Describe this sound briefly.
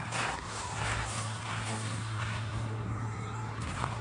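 Several irregular crunching footsteps on gravel, over a steady low hum.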